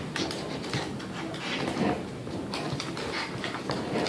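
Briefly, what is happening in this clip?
Two Mi-Ki dogs play-wrestling on a wooden plank floor: claws tap and scrabble on the boards in quick irregular clicks, with short breathy huffs.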